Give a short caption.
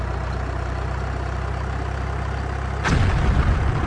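An armoured vehicle's engine runs with a steady low drone.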